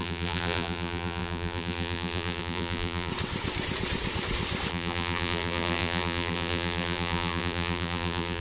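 Diesel engine of an irrigation water pump set running steadily, with a rapid, even firing beat, while water gushes out of the plastic delivery pipe.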